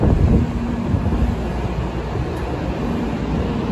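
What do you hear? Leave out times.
N700-series Shinkansen train pulling out of the station and accelerating past along the platform.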